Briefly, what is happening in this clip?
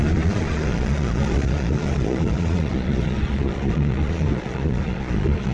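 Wind buffeting the microphone as a steady, uneven low rumble, over the wash of ocean surf.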